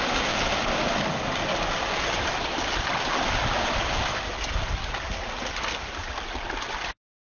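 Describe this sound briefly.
Water churning and splashing hard in an opening in a wooden boat deck, stirred by a mass of fish thrashing at the surface.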